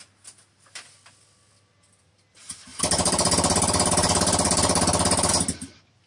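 Honda PCX scooter's single-cylinder four-stroke engine started with its muffler removed. About two and a half seconds in, it fires and runs with a rapid, loud popping from the open exhaust port, a sound called 'cute'. It stops abruptly about three seconds later.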